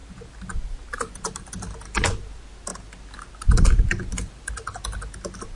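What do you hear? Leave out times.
Typing on a computer keyboard: irregular runs of keystroke clicks.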